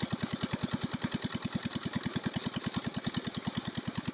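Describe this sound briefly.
Old 12-horsepower single-cylinder diesel engine running steadily under load while driving an irrigation water pump, with a fast, even knock from its firing strokes.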